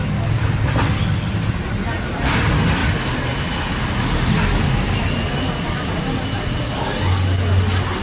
Cl. 20 Sur #37-2 a, Villavicencio, Meta, Colombia - Paradero de Buses- San jorge
Ambiente sonoro del paradero de buses en el barrio San jorge.